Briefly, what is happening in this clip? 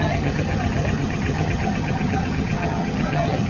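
An engine idling steadily, with a fast, even ticking running over it; faint voices talk now and then in the background.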